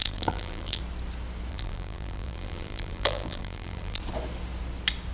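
Scattered light metallic clicks and taps as the NEMA 34 stepper motor and its belt-drive parts are handled and adjusted, over a steady low hum.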